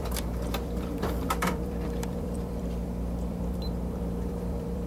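Steady low mechanical hum inside a passenger train car, with a few short knocks in the first two seconds.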